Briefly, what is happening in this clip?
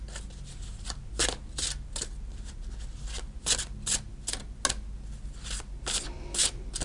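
A tarot deck being shuffled by hand, overhand.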